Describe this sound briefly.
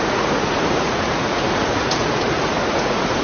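Steady rain: an even hiss of falling rain, with a faint tick of a drop here and there.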